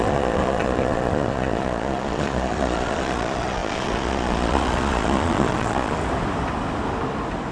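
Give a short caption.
A GT4 articulated tram approaching and passing close by, its wheels running on street rails, with a whine that glides up and down in pitch as it goes past.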